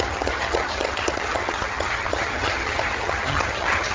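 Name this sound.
applause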